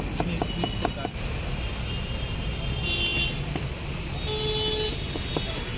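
Knife chopping onions on a wooden block in quick strokes, about five a second, stopping about a second in, with a few single chops later. Under it runs a steady traffic rumble, and vehicle horns toot twice around the middle.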